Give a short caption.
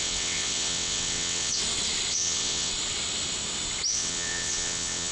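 Forest ambience in the rain: a steady hiss of rainfall under a constant high-pitched insect drone.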